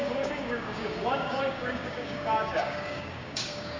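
Voices talking in a large hall, then one sharp crack of a steel longsword strike near the end, with a brief ring after it.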